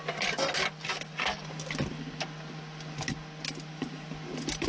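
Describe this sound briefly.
Cooking gear being handled and packed into a wooden storage box: irregular clatter, clinks and knocks as an electric grill plate, plastic containers and a utensil tray are set down and shuffled, over a steady low hum.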